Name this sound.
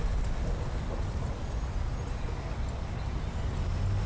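ambient rumble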